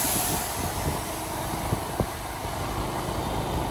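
Motor scooter on the move: its engine running under steady wind and road noise, with a high hiss fading out in the first second and a couple of short knocks about two seconds in.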